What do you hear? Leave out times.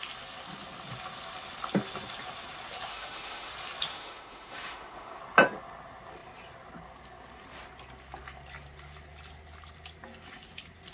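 Chickpeas and onions sizzling in a cast-iron pot as chopped tomatoes are tipped in.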